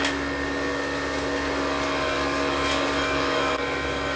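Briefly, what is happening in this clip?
Short hisses of an aerosol spray-paint can, and many quick taps and crinkles of crumpled paper dabbed onto the wet paint.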